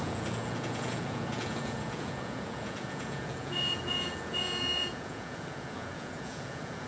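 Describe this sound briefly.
Steady engine and road rumble heard from inside a moving city bus.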